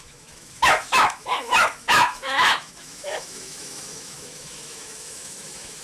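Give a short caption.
Yorkshire terrier barking excitedly at a moving toy train.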